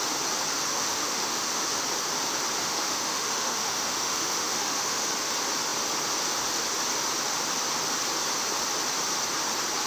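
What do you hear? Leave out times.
Steady, even outdoor background hiss with no distinct events, strongest in a high band.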